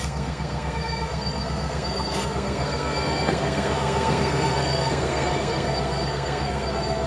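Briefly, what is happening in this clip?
Freight train passing close by, led by a Union Pacific diesel locomotive: steady rumble of the engine and wheels on the rails, with a fast rhythmic clatter and thin steel wheel squeal as boxcars and tank cars roll past.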